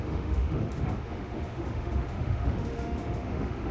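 Running noise heard inside a commuter electric train car: a steady low rumble of wheels on rail, with a faint steady hum joining about one and a half seconds in.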